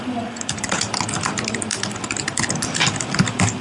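Typing on a computer keyboard: an irregular run of light key clicks, starting about half a second in and stopping shortly before the end, as a short phrase is typed.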